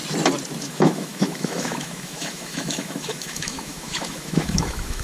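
A few sharp knocks and rattles on a small metal fishing boat, the loudest about half a second in.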